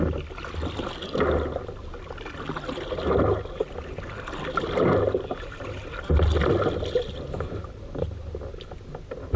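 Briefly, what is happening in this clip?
Paddling a small boat on a river.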